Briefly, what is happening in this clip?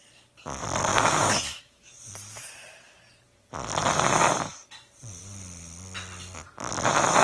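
A sick young girl snoring in her sleep.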